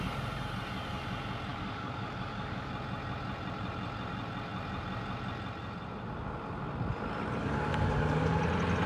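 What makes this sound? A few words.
diesel engine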